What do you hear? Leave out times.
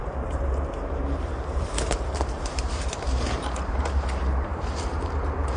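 Footsteps pushing through tall dry grass and weeds, stems crackling and snapping in scattered clicks.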